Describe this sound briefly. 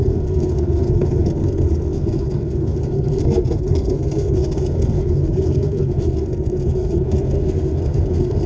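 Gravity (soapbox) kart with no engine rolling fast downhill on asphalt, heard from onboard.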